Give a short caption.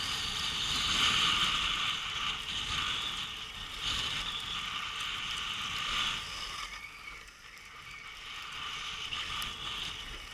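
Skis hissing and scraping over groomed snow.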